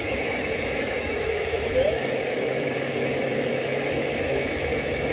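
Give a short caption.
Magic Bullet personal blender running steadily while its cup is held pressed down onto the motor base, blending a thick fruit smoothie.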